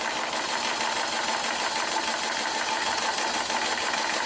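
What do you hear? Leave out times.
Bassett-Lowke model traction engine running steadily on compressed air, its cylinder exhausting in a rapid, even beat with light mechanical clatter from the motion. The slight clunk is from a big end bearing not yet tightened.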